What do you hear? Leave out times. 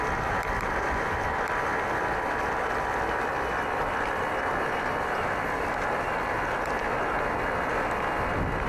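Steady rushing road and wind noise of a bicycle being ridden, picked up by a camera mounted on the bike.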